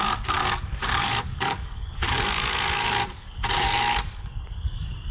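Cordless Milwaukee impact driver driving a screw into a hard hedge post in six short runs of rapid hammering with a whine, the last two longest, stopping about four seconds in. Wind rumbles on the microphone throughout.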